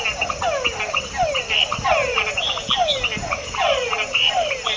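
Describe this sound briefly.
A dense night chorus of frogs, many short falling calls overlapping one another with no break.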